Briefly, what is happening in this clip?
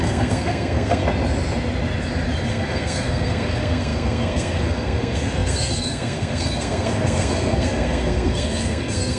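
Loaded coal train's hopper cars rolling past close by: a steady rumble of steel wheels on rail, with clicks and clacks as the trucks cross rail joints.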